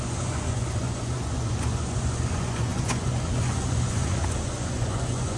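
Steady low rumble of outdoor background noise, with a faint click about two and a half seconds in.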